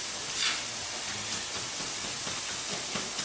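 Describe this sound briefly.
Kitchen knife chopping salsa on a plastic chopping board.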